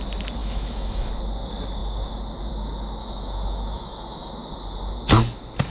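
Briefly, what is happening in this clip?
A compound bow is shot with one loud, sharp crack and a low thump.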